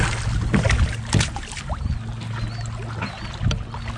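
Choppy water lapping and slapping against a kayak hull, with several short splashes and knocks over a low steady hum.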